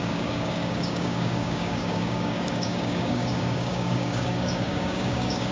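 Young chickens, about eleven weeks old, giving short high peeps roughly once a second over a steady low hum.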